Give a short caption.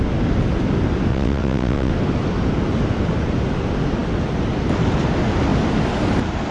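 Ocean surf breaking and washing up a beach, with a heavy rumble of wind on the microphone.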